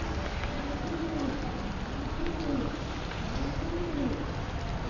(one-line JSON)
{"title": "Quayside, Newcastle upon Tyne, United Kingdom - Quayside, Ouseburn", "date": "2019-10-13 15:39:00", "description": "Walking Festival of Sound\n13 October 2019\nPigeons under neath bridge, next to ouseburn river.", "latitude": "54.97", "longitude": "-1.59", "altitude": "9", "timezone": "Europe/London"}